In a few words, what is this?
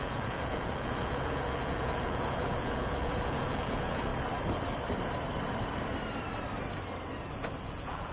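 motorcycle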